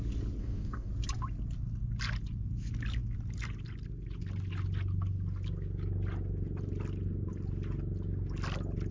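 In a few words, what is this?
water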